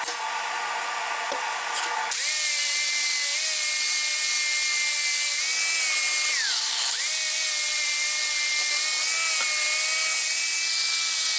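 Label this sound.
angle grinder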